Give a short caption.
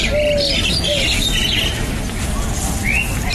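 Several birds chirping and singing, many short high calls overlapping.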